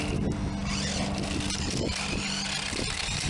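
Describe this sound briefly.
Sharper Image Lean Machine remote-control toy motorcycle's small electric drive motor running with a steady whine as it rides over rough concrete, over a dense gritty crackle and a few low thumps.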